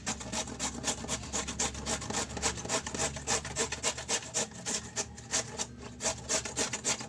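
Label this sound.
grater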